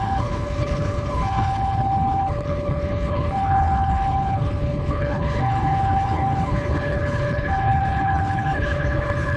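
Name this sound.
crossing alarm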